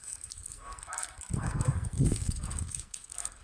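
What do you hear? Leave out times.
Birch bark strips being worked by hand as they are threaded through the woven loops: small crisp clicks and crackles of the bark.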